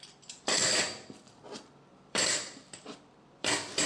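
Metal coin pattern weights clinking as they are picked up and set down on each other and on the table: three main sharp clinks about a second apart, each with a brief metallic ring.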